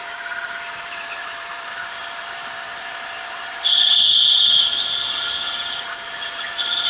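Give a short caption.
Benchtop bandsaw on a freshly changed blade, running really loud and cutting a rough board, with a shop vac running alongside.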